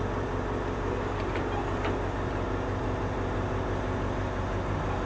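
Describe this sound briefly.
A mobile crane's diesel engine running steadily.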